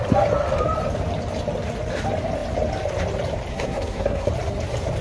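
Steady trickle of water running through a hydroponic growing system, with a few faint clicks and rustles over it.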